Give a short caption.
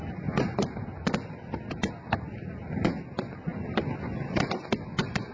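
Aerial fireworks shells bursting.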